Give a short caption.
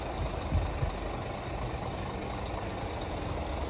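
Scania R440 truck's inline-six diesel engine idling steadily.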